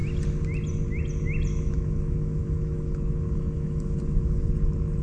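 A steady low mechanical hum with a few steady tones in it, and a bird giving four quick rising chirps in the first couple of seconds.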